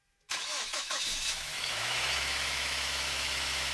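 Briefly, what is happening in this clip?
Cold start of a Mazda CX-7's turbocharged four-cylinder petrol engine.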